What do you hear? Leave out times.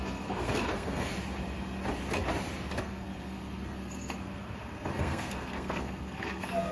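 Mack LR garbage truck's diesel running with a steady hydraulic hum while the Labrie Automizer's automated arm lifts, shakes and lowers a trash cart.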